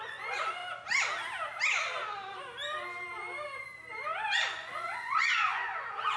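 A litter of newborn puppies crying together: many overlapping high-pitched whines and squeals that rise and fall in pitch, swelling louder several times.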